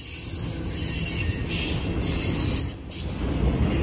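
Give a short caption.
Intermodal freight train's double-stack container cars and trailer cars rolling past close by.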